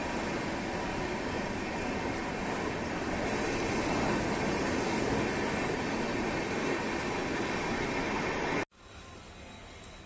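A train running on the rails: a loud, steady rushing rumble. About eight and a half seconds in it cuts off abruptly, leaving a much quieter steady hum with faint high tones.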